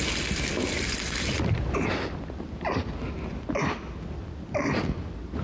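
Steam iron's hiss of steam, lasting about a second and a half, followed by four short breathy puffs about a second apart.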